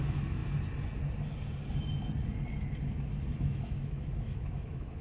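Steady low rumble of a car's engine and tyres on a stone-paved street, heard from inside the cabin while driving slowly.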